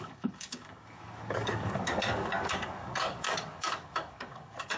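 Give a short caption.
Hand ratchet wrench clicking in quick runs as a bolt is turned, with pauses between the runs.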